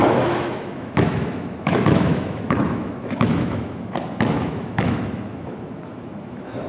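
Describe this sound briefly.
Basketball bouncing on a hardwood gym floor.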